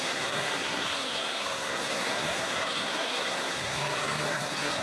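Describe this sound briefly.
Hoover Junior 119 upright vacuum cleaner running on carpet, its belt-driven brush roll turning. The sound swells and dips as it is pushed back and forth.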